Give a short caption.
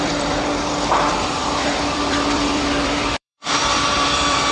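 Sawmill line machinery running: electric motors, circular saws and chain conveyors making a steady mechanical noise with a constant hum.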